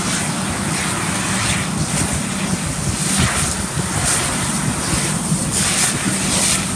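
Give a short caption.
Steady rushing hiss of a fire hose stream spraying onto a burning car, with a vehicle engine running underneath.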